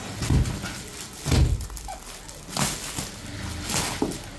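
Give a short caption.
Plastic-wrapped packs of suit fabric being handled and set down on a counter.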